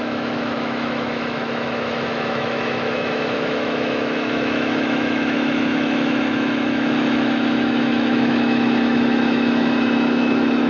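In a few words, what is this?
tractor engine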